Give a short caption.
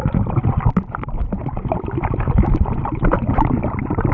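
Underwater sound picked up by a submerged camera: dense, muffled rushing and gurgling of water moving past the housing, rising and falling in waves.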